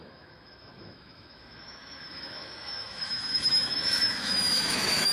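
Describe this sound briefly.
F-16C Block 52 fighter jet flying low overhead. A thin, high turbine whine that rises slowly in pitch grows louder.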